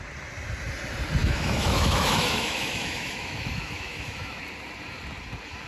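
A vehicle passing on a wet road: a rush of tyre noise swells to a peak about one and a half seconds in, then slowly fades away.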